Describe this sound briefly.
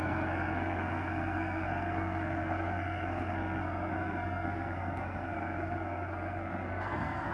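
Belarus 510 tractor's diesel engine running steadily as it pulls a cultivator through a flooded rice paddy.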